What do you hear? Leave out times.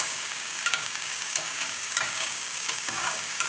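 Cabbage, mixed vegetables and egg sizzling in hot oil in a stainless steel pan, stirred with a metal slotted turner that scrapes the pan's bottom to loosen what is sticking, giving scattered light clicks over a steady hiss.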